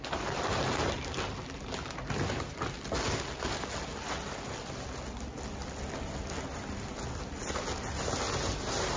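Thin plastic shopping bag rustling and crinkling as it is handled and opened.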